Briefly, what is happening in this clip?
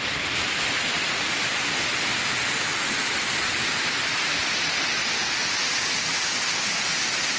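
Waterfall rushing.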